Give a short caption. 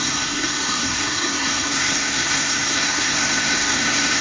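Cordless drill spinning a metal countersink bit into a screw hole in fibreglass gel coat, tapering the hole's edge so the gel coat won't spider-crack.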